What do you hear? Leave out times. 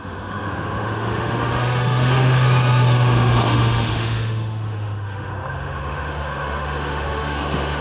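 Off-road 4x4s driving along a muddy lane through a puddle.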